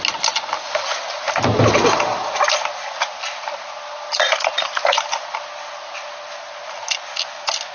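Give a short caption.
Steel wheel brace clicking and clinking on a pickup's wheel nuts as they are undone, in irregular metallic clicks with a few heavier knocks.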